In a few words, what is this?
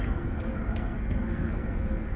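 scissors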